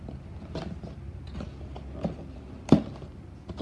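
Handling of a cardboard trading-card box and its contents: about five scattered light taps and knocks as items are lifted out, the sharpest about three seconds in.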